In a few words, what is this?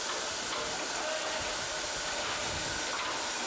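steam locomotive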